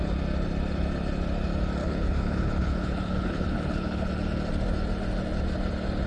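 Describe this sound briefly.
Motorcycle engine running steadily at cruising speed on an unpaved gravel road, under a constant rush of wind and tyre noise.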